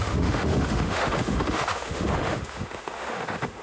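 Wind buffeting the microphone: uneven low rumbling that dies away near the end.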